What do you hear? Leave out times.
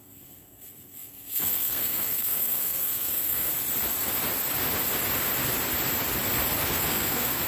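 Pigeon pressure cooker whistling: after a few short puffs.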